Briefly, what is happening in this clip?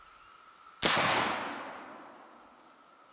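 Pedersoli Model 1859 Sharps infantry rifle, a percussion breechloader, firing paper cartridges with nitrated tissue-paper bases.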